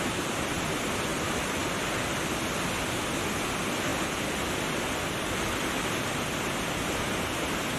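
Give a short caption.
Elk Falls, a large waterfall, rushing steadily and loudly: an even, unbroken noise of heavy falling water with no change in strength.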